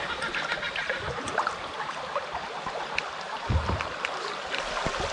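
River water running steadily, with scattered small clicks and a couple of dull bumps about three and a half seconds in.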